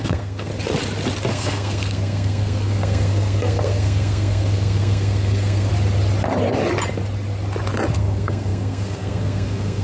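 Clatter and knocks from handling the phone and kitchen utensils, with a spoon clinking among spice packets, over a steady low hum. The loudest clatters come at the start and about six and a half seconds in.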